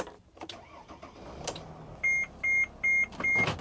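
A Mercedes Sprinter van's dashboard warning chime beeping four times, short and evenly spaced, over the low sound of its engine running, with sharp clicks at the start, in the middle and just before the end.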